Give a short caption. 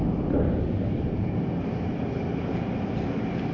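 Steel roller coaster train (Valkyria, a B&M dive coaster) running along its track: a steady rumble of wheels on rail with a few light clacks.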